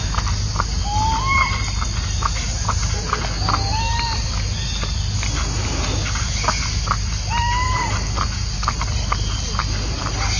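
Outdoor ambience of short whistled animal calls, each rising then falling, heard several times over a steady high hiss, with scattered small clicks throughout.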